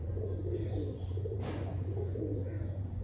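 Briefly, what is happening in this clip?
Teddy pigeons cooing in a loft, with short high chirps scattered through and a steady low hum underneath.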